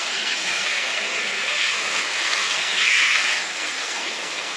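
Water from a garden hose splashing into a blue plastic drum as it is rinsed out, a steady hissing splash that swells a little about three seconds in.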